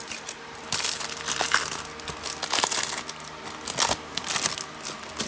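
A plastic wrapper on a Slam Attax Reloaded trading-card pack crinkling as the pack is torn open and handled. It is a run of sharp crackles that starts about half a second in.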